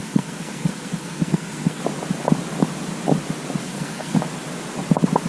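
Irregular muffled low knocks and taps, heard underwater through a submerged camera over a faint hum, with a quick cluster of knocks near the end.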